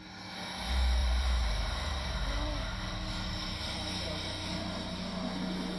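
Ambient soundscape of an immersive art installation: a deep rumble swells in about a second in over a steady airy wash, with a few faint gliding tones.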